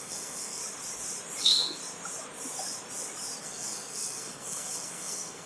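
Board duster wiping a chalkboard: faint, rhythmic swishing strokes, with one brief sharper sound about one and a half seconds in.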